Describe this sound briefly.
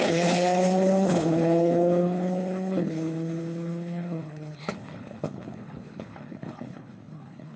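A rally car at full throttle.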